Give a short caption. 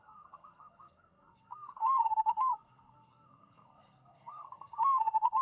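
Zebra dove (perkutut) cooing.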